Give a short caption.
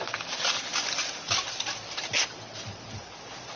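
Young pigs snuffling and snorting as they root about in grass and straw: irregular short breathy snorts and sniffs.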